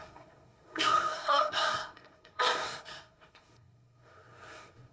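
A woman gasping in surprise, twice: a longer gasp with a brief voiced squeak in it, then a second sudden, sharp gasp about a second later.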